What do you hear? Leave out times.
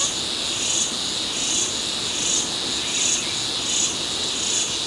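Insects calling: a steady high buzz.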